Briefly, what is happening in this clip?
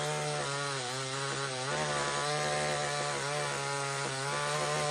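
Two-stroke petrol chainsaw cutting into a jackfruit trunk.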